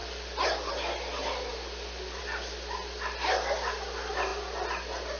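A dog barking in short, irregular barks, the loudest about three and a half seconds in.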